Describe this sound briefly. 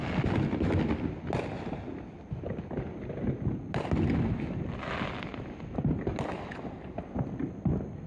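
Neighbourhood fireworks going off: a dense run of sharp cracks and bangs throughout.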